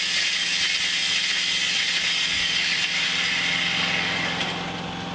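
Homemade band-saw lumber mill running, its blade sawing through a log over the steady hum of its motor. The higher cutting noise drops away near the end.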